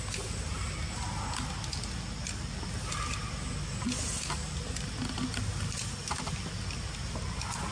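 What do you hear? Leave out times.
Outdoor ambience.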